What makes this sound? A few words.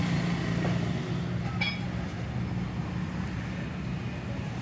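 knife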